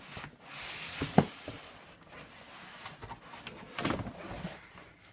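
Cardboard packing insert scraping and rustling as it slides up out of a cardboard box. There is a sharp knock about one and a half seconds in and another thump at about four seconds.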